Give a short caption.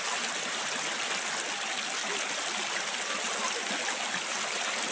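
Shallow river running over rocks, a steady, unbroken rush of water.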